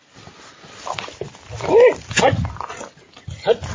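A few short, separate vocal calls, the loudest about halfway through, over low rumbling.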